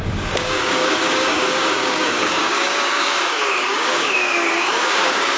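Small corded electric trimmer's motor running steadily, starting about half a second in, its whine sagging in pitch and recovering a few times as it cuts into growth at ground level.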